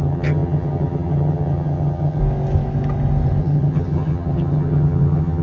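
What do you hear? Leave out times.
Car engine and road noise heard from inside the cabin while driving.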